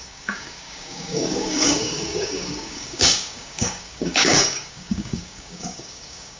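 Scissors slicing packing tape on a cardboard box, with tape tearing and cardboard flaps scraping and rustling as the box is pulled open, in several short bursts, the loudest near the middle.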